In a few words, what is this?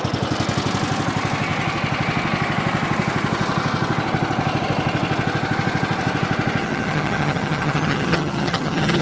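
sawmill engine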